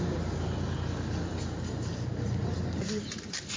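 A steady low rumble, then a few short, sharp hissing bursts near the end as a flower-pot firecracker (anar) catches light.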